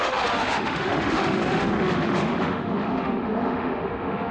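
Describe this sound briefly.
Jet roar from Blue Angels F/A-18 Super Hornets flying overhead.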